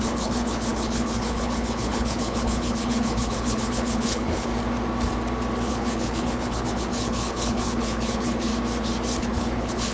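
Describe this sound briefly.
Sandpaper rubbed by hand along a wooden knife handle, in quick, even back-and-forth strokes, over a steady low hum.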